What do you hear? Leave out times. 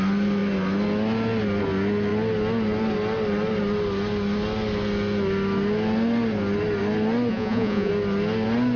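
Two-stroke snowmobile engine revving up, rising in pitch.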